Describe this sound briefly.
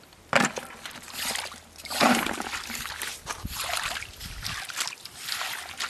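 Rubber boots sloshing through shallow water on a tidal mudflat, with irregular splashes as the tongs dip into the water.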